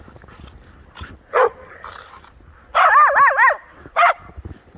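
Dogs barking in play: three short, sharp barks, and about halfway through a loud warbling cry whose pitch wavers up and down for just under a second.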